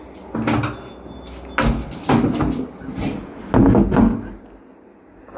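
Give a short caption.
A metal barrel bolt on a door being worked by hand, giving a series of clacks and rattles from the bolt and door.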